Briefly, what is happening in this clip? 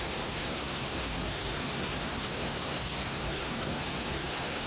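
Steady rain falling on a pond and the surrounding foliage, with scattered sharp ticks of individual drops landing close by.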